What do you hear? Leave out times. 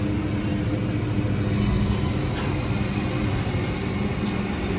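Passenger lift car in travel: a steady hum and whoosh heard inside the car, with a couple of faint clicks.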